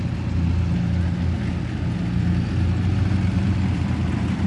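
Engines of two modified Yanmar rice combine harvesters running steadily as they cut, a steady low engine hum.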